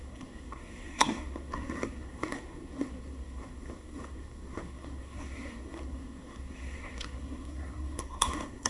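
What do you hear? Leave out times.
Close-up crunching and chewing of crisp fried chips, with many irregular sharp crunches, over a low steady hum.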